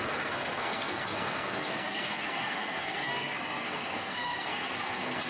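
Mine-train roller coaster cars running along their steel track, heard from on board: a steady rumble and clatter of the wheels, with a faint high squeal coming in from about one and a half seconds in.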